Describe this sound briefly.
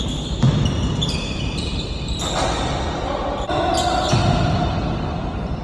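A basketball bouncing and thudding on a court at irregular intervals during a pickup game, over a steady background noise.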